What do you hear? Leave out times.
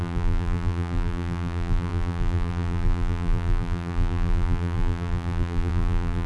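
Steady white noise for sleep, heaviest in the low end, with a low isochronic tone pulsing rapidly underneath.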